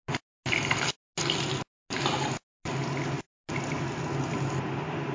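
Hot mustard oil sizzling in a kadai as fried vetki fish is lifted out with a spatula. The sizzle drops out in several short silent gaps during the first three and a half seconds, then runs on steadily.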